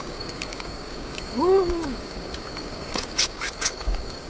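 Grilled crab shells being cracked and chewed by hand, with scattered clicks and a burst of sharp crunches about three and a half seconds in, over a steady high-pitched drone of insects. A short hummed 'mm' sound comes about two seconds in.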